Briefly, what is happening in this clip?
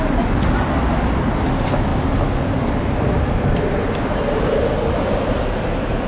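Steady road traffic noise: cars and vans passing on a city street, with a continuous low rumble.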